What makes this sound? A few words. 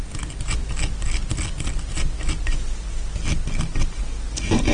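rubbing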